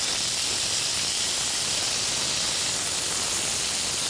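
Wild boar medallions sizzling in oil in a hot frying pan as they are seared and turned over with tongs; a steady, high hiss.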